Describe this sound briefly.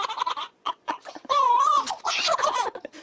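Babies laughing hard, in repeated high-pitched peals of laughter with short breaks between them.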